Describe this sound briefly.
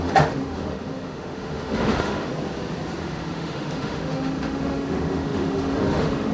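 Iveco Socimi 8820 trolleybus's electric traction motor whining from inside the passenger cabin.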